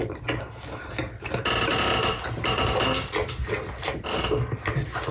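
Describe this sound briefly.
Close-mouthed chewing of a full mouthful of taco: irregular wet clicks and smacks.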